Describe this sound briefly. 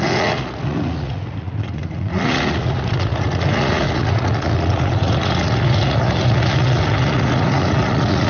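Engines of 1000-plus-horsepower mega mud trucks revving hard as they power through a mud pit, the pitch surging up and down.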